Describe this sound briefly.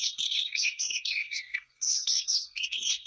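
Oriental magpie-robin (kacer) singing a long run of rapid, varied whistled and harsh phrases.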